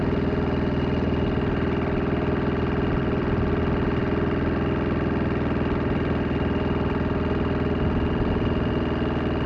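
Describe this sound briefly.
Small deck-mounted inboard engine of a wooden motor boat running steadily at a constant speed as it drives the boat along.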